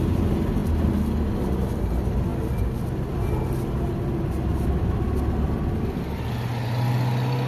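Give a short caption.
Vehicle engine running at idle.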